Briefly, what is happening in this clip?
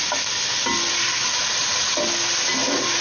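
Freshly added tomato slices sizzling in hot oil with fried onions in a pan, with a steady hiss. A perforated metal spoon stirs them, clicking and scraping against the pan a few times.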